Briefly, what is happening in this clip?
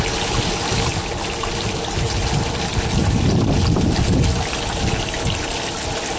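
Water from a small tiered garden waterfall splashing and trickling over its stone ledges into the basin, a steady rush of falling water.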